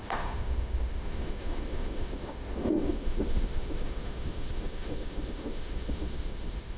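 Whiteboard being wiped clean by hand: a steady rubbing across the board's surface, after a short click just under half a second in.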